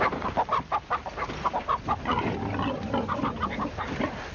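Chickens and pigs calling: a rapid, unbroken run of short calls, with lower calls mixed in around the middle.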